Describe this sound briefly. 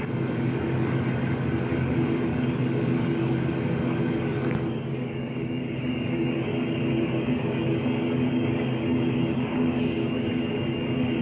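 ATR 72's twin turboprop engines running during taxi, heard from inside the cabin beside the wing: a loud, steady drone with several low tones.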